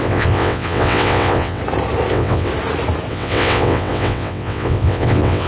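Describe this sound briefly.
Clothing and bedding rustling with scattered light knocks and clicks as a person moves about and settles on a bunk.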